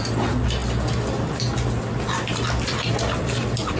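Close-miked eating sounds: chewing and small wet mouth clicks, scattered irregularly, from people eating rice, pork and raw cucumber with their hands, over a steady low hum.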